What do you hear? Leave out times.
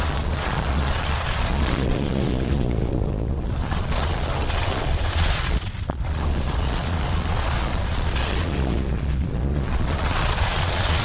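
Wind buffeting the microphone of a skier gathering speed downhill, a steady low rumble, with the hiss and scrape of skis on hard, chopped-up piste snow swelling and fading with each turn.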